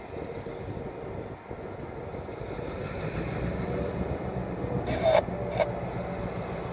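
Distant EMD SD9 diesel-electric locomotives, 16-cylinder EMD 567 engines, rumbling steadily while switching cars in the yard. The low rumble swells a little from about three seconds in. Two brief, higher-pitched sounds come close together about five seconds in.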